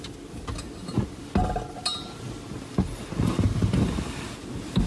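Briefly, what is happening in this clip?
Scattered clicks, knocks and rustling of small things being handled inside a car's cabin.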